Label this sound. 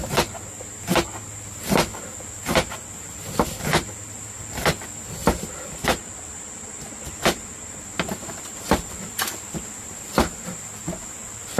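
knife chopping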